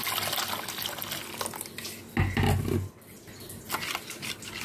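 Water pouring from a plastic jug into a plastic bowl of yogurt and gram-flour mixture, thinning it for kadhi. About two and a half seconds in comes a loud heavy thump, then a spoon stirs the thin mixture with light clicks against the bowl.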